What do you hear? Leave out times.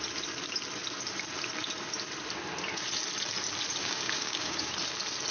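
Oil sizzling and crackling steadily in a stainless steel frying pan as skewered, panko-breaded mozzarella sticks shallow-fry.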